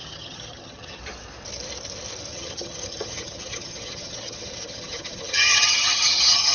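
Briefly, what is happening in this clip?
Steel kitchen-knife blade being ground against a rotating water-fed grinding wheel: a loud rasping scrape in several short passes that start and stop abruptly, some with a faint steady high whine. Before the grinding begins there is only a faint trickle of water.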